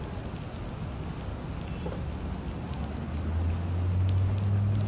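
Steady rain falling on a wet street. About three seconds in, the low hum of a passing car on the wet road grows louder.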